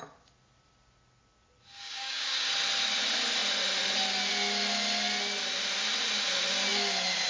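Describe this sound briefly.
Rapid rasping strokes of a hand tool scraping crusted rust off an excavated early-medieval iron axe head.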